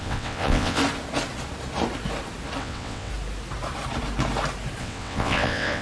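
Handling noise of small gear being moved about inside a fabric survival-kit pouch: a few scattered light clicks and knocks, the loudest about half a second in.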